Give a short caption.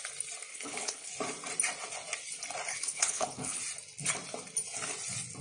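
Thick masala paste sizzling in oil in a kadai while a wooden spatula stirs and scrapes through it with irregular soft knocks. The paste is being fried on a low flame until the oil separates.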